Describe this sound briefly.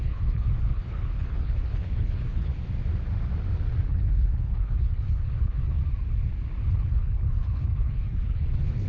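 Wind buffeting the microphone.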